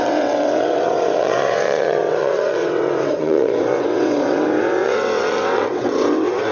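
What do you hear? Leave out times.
Formula Offroad hillclimb buggy's engine revving hard under full load up a steep sand slope, its pitch surging up and down again and again.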